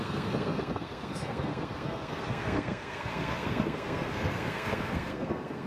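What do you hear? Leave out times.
Large buses running, heard together with steady wind noise on the microphone.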